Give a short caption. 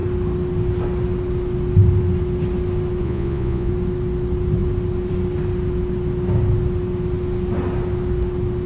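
A steady single-pitch hum, with a few soft knocks and clinks as altar vessels are handled.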